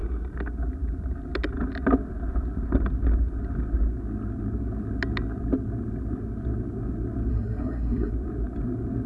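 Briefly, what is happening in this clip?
Steady low rumble of wind and motion noise on a camera moving along a paved path, with a few short sharp clicks and knocks scattered through it.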